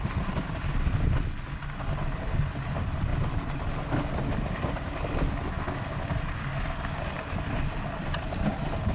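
Trek 1120 bike's tyres rolling over a gravel trail, with wind rumbling on a handlebar-mounted microphone. There is a steady noise and an occasional faint click.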